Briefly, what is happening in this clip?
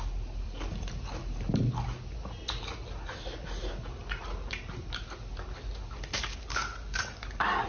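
Close-miked chewing and crunching of pani puri: crisp puri shells cracking between the teeth.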